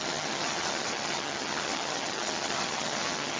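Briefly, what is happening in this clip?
Steady rush of fast-flowing river water.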